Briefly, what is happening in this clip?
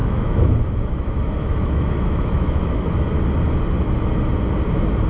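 Steady road noise from a car cruising at highway speed, heard from inside the cabin.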